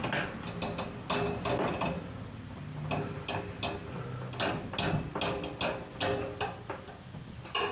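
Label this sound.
computer case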